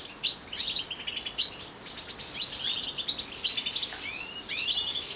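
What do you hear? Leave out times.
A flock of caged European goldfinches twittering and chirping continuously, many calls overlapping.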